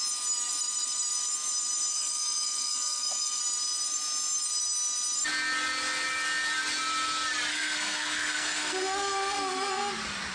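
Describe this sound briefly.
Oscillating cast saw's electric motor running with a steady high whine as it cuts through an arm cast.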